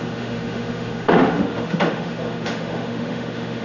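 Acrylic aquarium lid knocked while being handled: one sharp clack about a second in, then two faint clicks, over a steady low hum.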